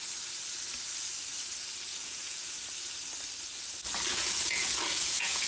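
Diced calabresa sausage, bacon and paio frying in a pot, a quiet steady sizzle at first. About two-thirds of the way in the sizzle suddenly gets louder as freshly pressed garlic goes in and a wooden spoon stirs, with a few short scrapes and clicks of the spoon against the pot.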